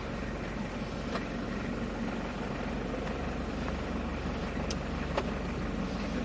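Steady low rumble of an idling car engine, with a few faint clicks and knocks over it.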